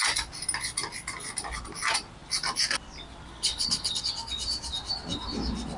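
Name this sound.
surface scraping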